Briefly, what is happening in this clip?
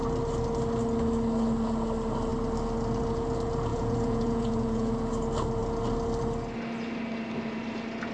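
Fishing boat's engine and net-hauling machinery running steadily with a constant two-tone hum over a low rumble while nets are hauled aboard.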